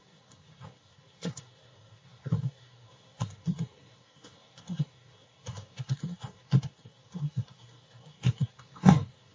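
Typing on a laptop keyboard: irregular key presses with gaps between them, and one louder key press near the end.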